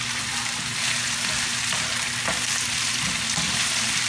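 Diced eggplant and peppers sizzling in olive oil in a frying pan, stirred with a plastic spoon, with a few light taps of the spoon against the pan.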